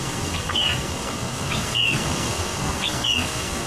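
A small bird calling repeatedly, about once a second, each call a quick upward chirp followed by a falling slurred whistle, over a steady low outdoor rumble.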